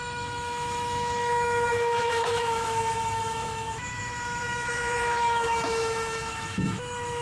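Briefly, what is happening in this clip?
Feilun FT011 RC speedboat's brushless motor whining at speed, a steady high-pitched tone that swells and fades as the boat runs past.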